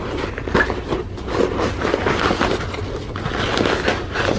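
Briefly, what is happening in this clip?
Fabric cover being pulled and tucked over a heated pet mat by hand: irregular rustling and crinkling of cloth, with small scattered clicks from handling.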